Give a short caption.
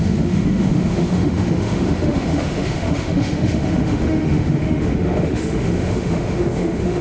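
Diesel-hauled MRS freight train passing.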